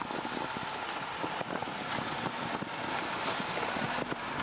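Jeep Wrangler crawling backward out of a snowy washout onto plastic traction boards, engine running, with many small crunches and clicks from the tyres on snow and boards.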